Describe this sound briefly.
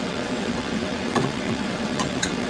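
A metal blade scraping and clicking against the inside of a glass beaker as it breaks up a dried cake of acetylsalicylic acid crystals.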